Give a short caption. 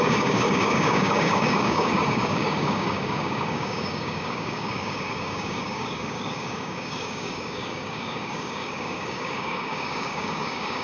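Freight train rolling away.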